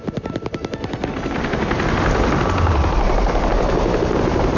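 Helicopter rotor sound: a rapid, even beating of the blades that grows louder about two seconds in.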